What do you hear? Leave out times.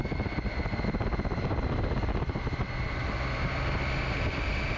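Onboard sound of a 2017 Triumph Tiger XCx three-cylinder adventure motorcycle under way: steady engine drone with road and wind noise.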